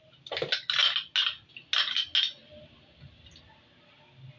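Metal spoon clinking and tapping against a small glass bowl and the plastic blender jug while crushed almond pieces are spooned into the milk: a quick run of sharp clinks over the first two and a half seconds, then one more near the end.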